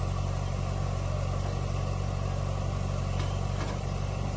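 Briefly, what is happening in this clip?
Mahindra 575 DI tractor's four-cylinder diesel engine idling steadily, with a JCB backhoe loader's diesel running alongside as it loads soil into the tractor's trolley.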